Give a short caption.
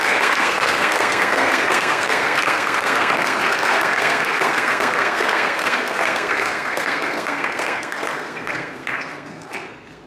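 Audience applauding.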